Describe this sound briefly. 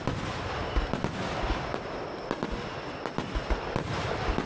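Starmine fireworks barrage.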